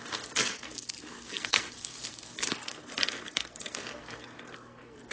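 Costume jewelry clinking as pieces are handled and pulled from a pile: a run of sharp metal-and-bead clinks at irregular intervals.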